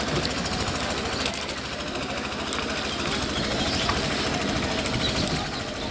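A boat engine running steadily with a rapid low chugging.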